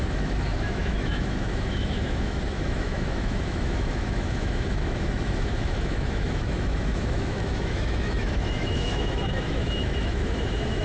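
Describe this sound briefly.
Passenger coaches of an express train rolling slowly past on the next track, with a steady low rumble of wheels on rails. The train is slowing after an emergency chain pull.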